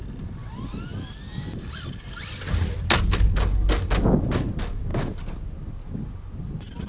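Rising whine of an electric RC truck's motor speeding up, then a quick run of about nine sharp clattering knocks as the Traxxas Slash 4x4 bounces across the concrete. Wind rumbles on the microphone throughout.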